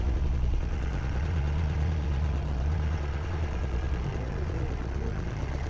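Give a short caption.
Jeep engine running on a dirt track.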